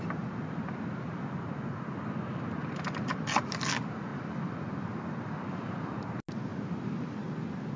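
Kitchen knife cutting through a crisp white radish on a wooden cutting board: a short cluster of sharp cuts about two and a half to three and a half seconds in, over a steady background noise.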